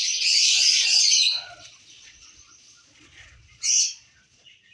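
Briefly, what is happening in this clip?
Lovebirds chirping.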